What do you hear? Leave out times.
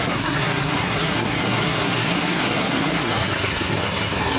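Motor scooter riding through heavy rain on a flooded road: wind rushing over the microphone, with the engine's hum rising and falling underneath.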